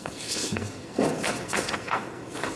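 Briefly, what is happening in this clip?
Sheets of paper rustling and crackling in short bursts as speech notes are handled and turned over.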